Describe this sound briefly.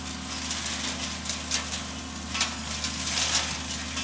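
Deutz-Fahr tractor engine running steadily under load while a McConnel hedge cutter's flail head spins and chews through hedge branches with continuous crackling and snapping.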